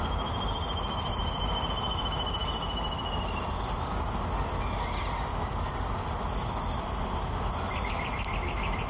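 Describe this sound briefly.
Steady outdoor ambience.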